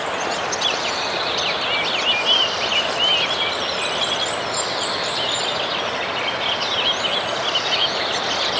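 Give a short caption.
Many small birds singing and calling, with chirps and trills throughout, over a steady rush of stream water.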